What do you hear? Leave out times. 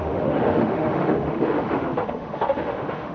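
Truck engine running steadily.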